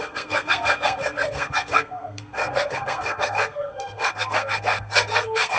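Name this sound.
hand file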